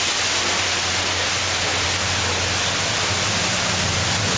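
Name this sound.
steam locomotive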